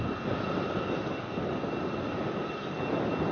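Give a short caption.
Boeing 777 jet engines running as the airliner taxis.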